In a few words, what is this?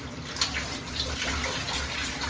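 shower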